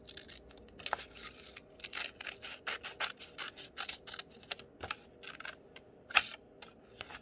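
Blue-handled scissors snipping through a sheet of green paper: a run of short, irregular snips, one louder about two-thirds of the way through.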